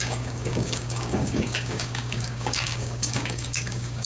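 Wet eating sounds from several people eating a saucy seafood boil and chicken wings by hand: scattered short wet smacks and clicks of chewing, lips and fingers pulling food apart, over a steady low hum.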